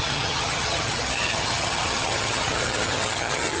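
Honda Gold Wing GL1800 motorcycles' flat-six engines running at low speed, a steady low rumble under a light outdoor hiss, with a brief faint high chirp about one and a half seconds in.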